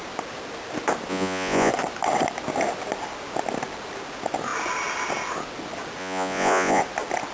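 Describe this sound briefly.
Scattered soft knocks, clicks and rustles of people moving about a small room.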